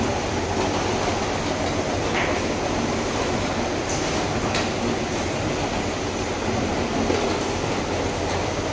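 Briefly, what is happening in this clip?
Automatic bottle-filling line running: the chain conveyor carrying plastic detergent jugs and the filling machinery make a steady mechanical noise, with scattered sharp clicks.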